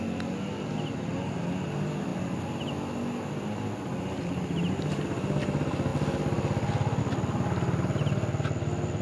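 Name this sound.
engine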